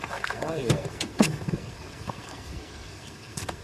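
A few sharp clicks and knocks, the loudest about one and a half seconds in and one more near the end, over a faint steady background.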